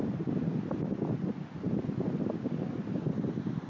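Wind buffeting the microphone: a rough, uneven rumble that rises and falls in gusts.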